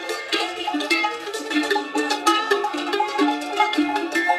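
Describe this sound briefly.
A herd's cowbells of many different pitches clanking and ringing in an irregular, overlapping jangle as the grazing cows move their heads.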